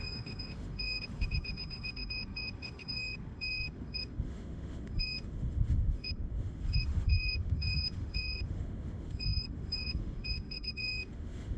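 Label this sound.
pinpointer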